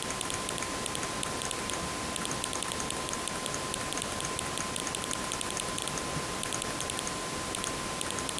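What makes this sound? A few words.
computer keyboard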